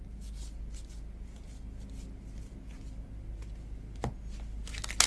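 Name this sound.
card pack wrapper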